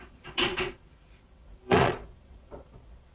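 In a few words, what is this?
handling knocks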